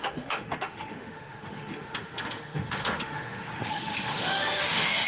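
Scattered knocks and clicks of metal and plastic parts as the scanner unit of a dismantled photocopier is handled. Near the end a louder noise swells in, with a rising whine.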